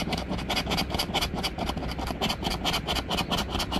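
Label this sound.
coin scratching ticket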